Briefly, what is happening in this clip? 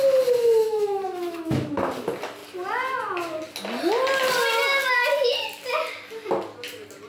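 A child's wordless excited cries.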